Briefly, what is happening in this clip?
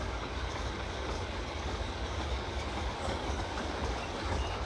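British Rail diesel locomotive with a Sulzer engine at work on a train: a steady heavy rumble with rail noise.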